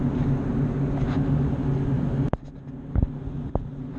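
Steady low drone of rooftop ventilation and air-conditioning units running, with wind noise on the microphone. The wind noise drops off suddenly a little past halfway, followed by a click and two short knocks.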